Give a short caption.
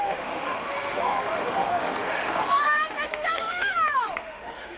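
Spectators in the stands chattering and shouting.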